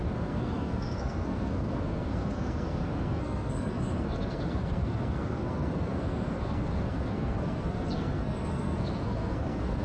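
Steady rushing noise of a swollen river running high after heavy flows, with a few faint bird chirps over it.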